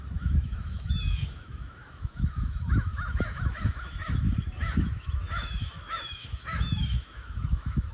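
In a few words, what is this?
birds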